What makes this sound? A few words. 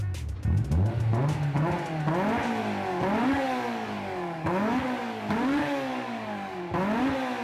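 car exhaust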